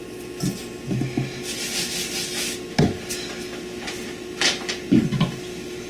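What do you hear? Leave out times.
Kitchen handling sounds over a faint steady hum: a few soft knocks and a brushing rustle.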